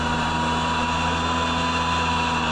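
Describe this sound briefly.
Kawasaki JS440 stand-up jet ski's two-stroke engine running at speed with water rushing under the hull.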